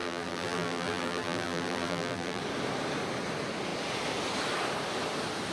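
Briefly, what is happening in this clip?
Ocean surf breaking on a beach: a continuous wash of waves, swelling in loudness now and then as waves break.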